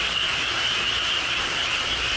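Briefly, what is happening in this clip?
A dense chorus of frogs calling continuously, a steady high-pitched massed croaking that never lets up.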